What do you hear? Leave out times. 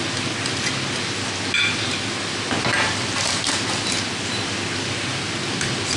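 A metal spatula and knife clicking and scraping lightly against a baking tray and a ceramic plate a few times as food is lifted and set down.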